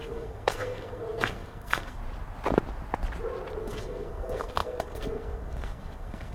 Dubois St, Newburgh, NY, USA - Night Walk on Dubois St
Evening stroll after a snow storm. Zoom F1 w/ XYH-6 stereo mic
New York, United States